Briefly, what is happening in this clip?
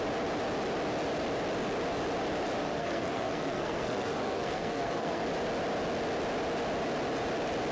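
Concrete pole spinning machine running: a steel pole mould turning on steel roller wheels, giving a loud, steady rumble.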